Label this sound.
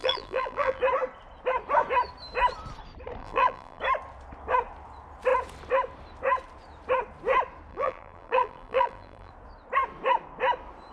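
dog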